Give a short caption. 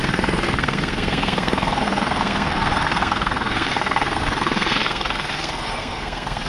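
Airbus Helicopters EC120B Colibri, single Turbomeca Arrius 2F turboshaft, lifting off and climbing away: a steady high turbine whine over the rotor noise.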